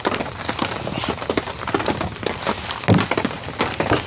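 Small campfire of damp, rotten wood crackling and ticking irregularly as it is tended, with two louder knocks about three and four seconds in as sticks are pushed into the fire pit.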